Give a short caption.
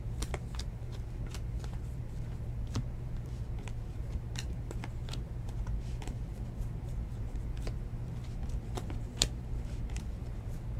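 A stack of 2019 Bowman baseball cards being leafed through by hand: light, irregular clicks of card edges slipping past one another.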